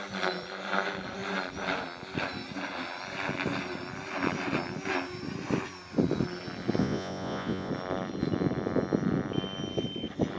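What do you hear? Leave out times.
Align T-Rex 450L Dominator electric RC helicopter flying hard aerobatics: its brushless motor and rotor whine keeps rising and falling in pitch as the blades load and unload through the manoeuvres.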